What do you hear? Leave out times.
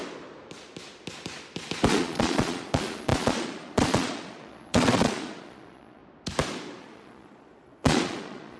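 Consumer aerial fireworks going off in rapid succession.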